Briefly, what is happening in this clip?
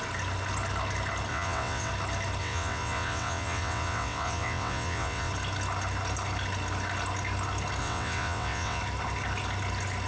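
Petrol trickling in a thin, steady stream through a Dellorto carburettor jet into a measuring cylinder of fuel, gravity-fed from an upturned plastic bottle during a timed flow test of the jet. A faint low hum lies beneath.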